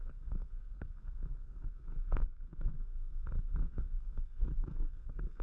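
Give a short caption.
Mountain bike riding fast down a hard-packed, very bumpy gravel trail: a constant rumble of tyres on the ground and wind on the camera microphone, with frequent sharp knocks and rattles as the bike hits bumps, even with front suspension.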